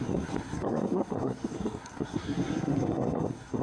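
Footsteps crunching through dry leaves and brush, with pine branches rubbing past: an irregular run of crunches and scuffs.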